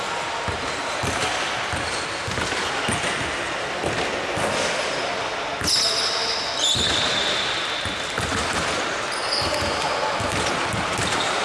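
Basketball being dribbled on a hardwood court in a large hall: repeated thuds of the ball and players' footsteps over a steady background of voices. A brief high shrill sound comes about six seconds in.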